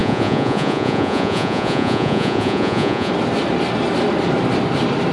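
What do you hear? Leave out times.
Assembléon iFlex T2 pick-and-place machine running at production speed: a steady machine whir with a quick, regular ticking as its placement heads pick and place surface-mount components.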